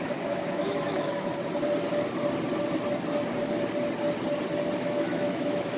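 Electric air blowers keeping inflatable bounce houses and slides inflated: a steady rushing drone with a constant whine running through it.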